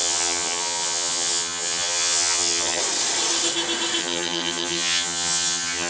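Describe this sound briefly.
Garden hose spray nozzle spraying water onto a car's bodywork and wheel: a steady hiss of the spray with water spattering off the metal.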